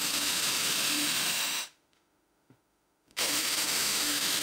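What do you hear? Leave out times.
Two Ryobi One+ 18V impact drivers, a 3/8-inch-anvil P263 and a 1/4-inch-hex version, hammering together as they drive long screws into a log round.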